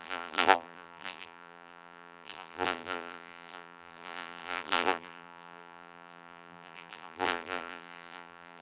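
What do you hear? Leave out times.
A kitten's claws scratching and scrabbling at a cloth curtain and the side of a computer case.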